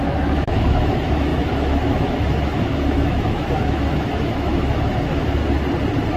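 Scania fire pumper's diesel engine running steadily at a constant speed, driving the fire pump that feeds the hose lines.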